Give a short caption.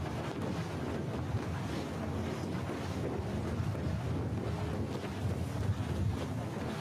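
Snowstorm wind buffeting a phone microphone: a loud, steady rushing with a heavy low rumble that surges and eases.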